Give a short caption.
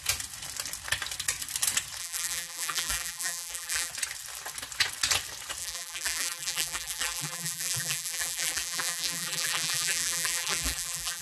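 An egg frying in hot cooking oil in a nonstick pan.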